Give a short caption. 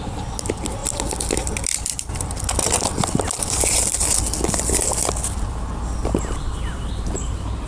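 Plastic shrink-wrap on a phone's retail box being cut and torn open: a few sharp clicks and snaps.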